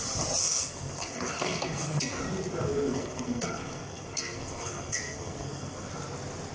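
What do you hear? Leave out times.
Metal slotted spoon stirring neem leaves and grated coconut in a stainless steel pot, clinking against the pot several times over a faint steady sizzle of the cooking mixture.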